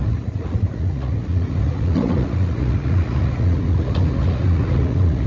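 Diesel truck engine idling: a steady low throb, about five pulses a second. A short thump comes a little over two seconds in, and a sharp click at the very end.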